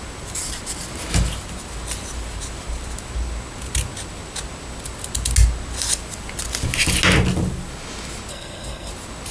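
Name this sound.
scissors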